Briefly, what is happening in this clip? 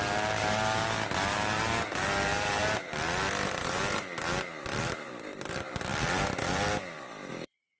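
Old Stihl chainsaw ripping hard marsawa batu timber lengthwise into beams.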